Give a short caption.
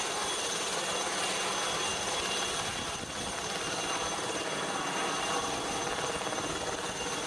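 Helicopter hovering overhead: a steady, loud drone of rotor and engine.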